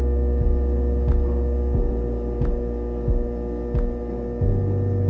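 Electric potter's wheel running, a steady motor hum with a throbbing low drone, and a faint sharp tick about every second and a quarter.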